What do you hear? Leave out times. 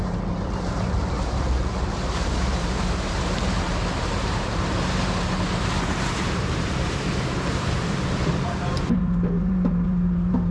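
Wind on the microphone and rushing water from a small boat running alongside a ship's hull, over a steady low engine drone.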